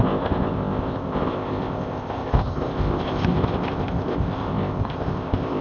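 Wind rushing over the microphone of a camera on a mountain bike riding a dirt forest trail: a loud, steady rush, with a few faint clicks about two and a half to three and a half seconds in.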